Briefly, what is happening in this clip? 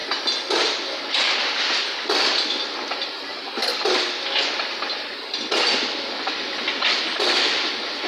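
Large tracked demolition excavator working a pile of debris.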